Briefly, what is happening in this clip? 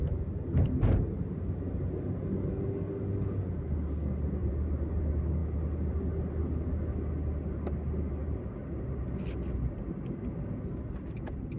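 Steady low rumble of road and engine noise inside a moving car's cabin.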